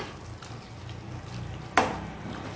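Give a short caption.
Stainless steel cookware knocking together.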